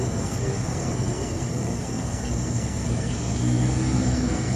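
Steady night-time outdoor background: a constant high insect drone with a low hum underneath that swells slightly near the end.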